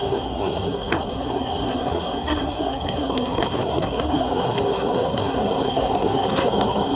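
Pressurized gasoline camping burner running with a steady roaring hiss, its generator hot and vaporizing the fuel after lighting, with a few light clicks about a second in and again near the end.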